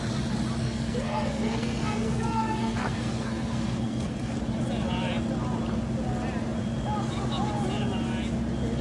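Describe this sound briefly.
Steady low hum of an idling vehicle engine, under scattered voices and calls from a crowd in the street.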